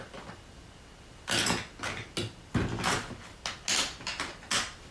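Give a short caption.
Art supplies handled at a work table.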